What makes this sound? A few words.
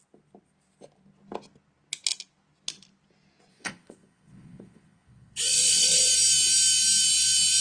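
electric screwdriver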